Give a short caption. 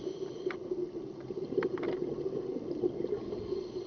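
Underwater sound picked up through a camera housing: a steady low rush of water, with a scuba diver's regulator breathing now and then, short hissing breaths and bubbles, and scattered small clicks.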